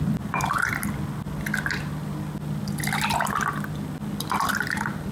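Almond milk with agar (China grass) jelly cubes poured from a steel bowl into glass tumblers, in five short splashing pours.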